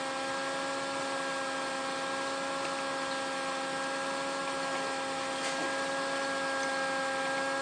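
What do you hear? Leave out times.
Small egg incubator's fan motor humming steadily with a fixed pitch.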